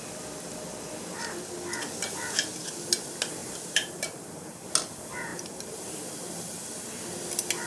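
Spiced masala sizzling in a pressure cooker pot while a metal spoon stirs it, with sharp clicks and scrapes of the spoon against the pot, most of them between about one and a half and four and a half seconds in.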